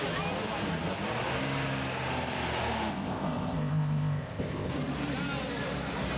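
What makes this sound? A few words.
car engine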